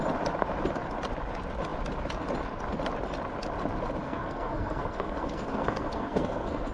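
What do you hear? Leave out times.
A small motor vehicle's engine running steadily while it is ridden along, mixed with a constant rushing noise.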